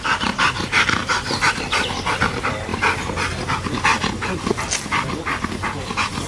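Belgian Malinois panting hard in quick, even breaths, about three a second, easing off in the last few seconds.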